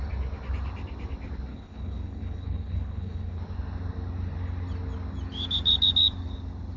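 Wind rumbling on the microphone over an open field, with faint insect ticking; about five and a half seconds in, four short, loud, high-pitched whistle-like toots in quick succession.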